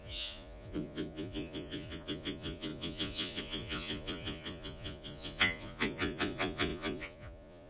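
Metal fork beating egg and corn flour in a ceramic bowl: quick, even clinks of the tines against the bowl, about five a second, with one sharper knock near the end before the beating stops.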